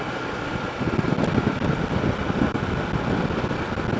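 Honda ADV 160 scooter on the move: engine running under wind buffeting on the microphone, which grows louder and gustier about a second in.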